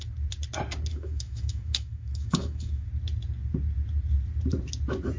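Irregular sharp clicks and snaps of a wire stripper's jaws and handles being worked on a wire for a splice, over a steady low hum.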